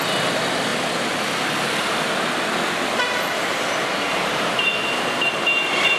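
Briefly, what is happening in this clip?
Steady city street traffic noise with vehicle horns honking now and then.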